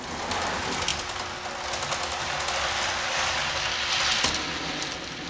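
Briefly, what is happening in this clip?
HO scale freight cars rolling through the hump yard's grass-clump retarder, a hissing rustle full of fast wheel clicks.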